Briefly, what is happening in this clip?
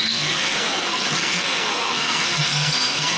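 Angle grinder cutting into a steel bracket on a lawn tractor frame.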